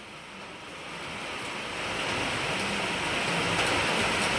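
Rain falling steadily on trees, a wordless rushing hiss that swells over the first two seconds and then holds steady.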